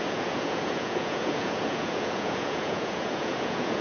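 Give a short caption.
Steady hiss of room tone and recording noise, with a few faint taps scattered through it.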